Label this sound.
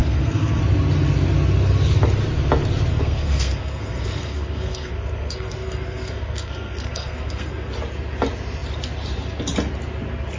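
eating by hand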